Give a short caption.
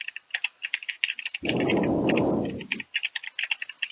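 Typing on a computer keyboard: fast, irregular key clicks.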